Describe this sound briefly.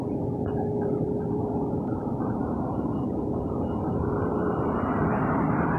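A car driving past on the street.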